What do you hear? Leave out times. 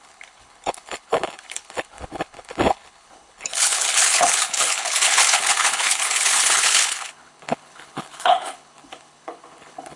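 Knife slicing fresh strawberries on a wooden cutting board.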